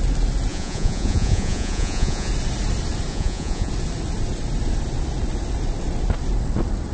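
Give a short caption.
Inside a car driving at speed through heavy rain: rain on the windscreen and roof and tyres on the wet road make a steady hiss over a low rumble.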